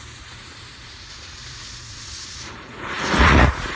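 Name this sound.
firework rocket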